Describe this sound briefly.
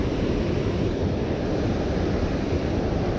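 Steady rushing of water pouring over a dam spillway, an unbroken noise with no pauses.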